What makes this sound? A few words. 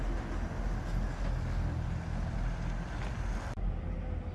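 truck engine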